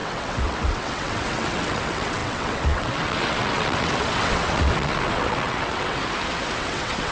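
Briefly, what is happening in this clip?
Small waves breaking and washing up a sand beach.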